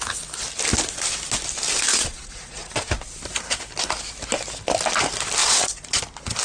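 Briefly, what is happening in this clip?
Foil Bowman baseball card pack wrappers crinkling and crackling in irregular bursts as the packs are handled on the table.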